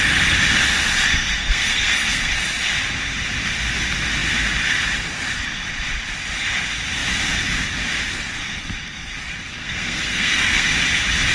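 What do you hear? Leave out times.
Snowboard hissing and scraping through snow at speed down a steep slope, mixed with wind rushing over the GoPro camera's microphone.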